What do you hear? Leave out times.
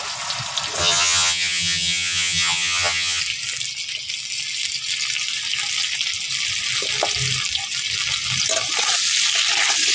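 Raw potato wedges sizzling in hot oil in a metal kadai.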